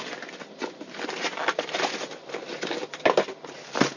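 Packing material crinkling as new parts are unwrapped, then two dull knocks near the end as a cardboard parts box is handled.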